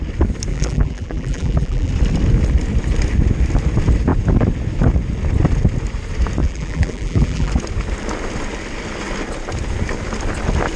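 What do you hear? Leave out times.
Wind buffeting the microphone as a downhill mountain bike descends at speed, with frequent sharp knocks and rattles from the bike over rough trail.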